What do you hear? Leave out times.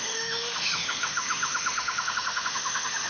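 Birds chirping and trilling, with a steady high ticking behind them.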